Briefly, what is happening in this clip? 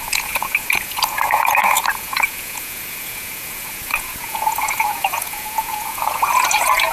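Underwater handling noise, muffled through a camera housing: a diver's gear and camera moving and scraping against a wreck.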